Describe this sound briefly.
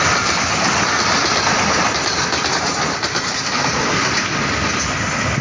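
A railway locomotive's chord air horn sounds three long blasts.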